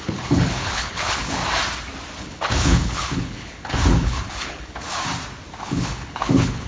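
A paintbrush sweeping and rubbing across a large painting surface: several faint, separate strokes, roughly one a second.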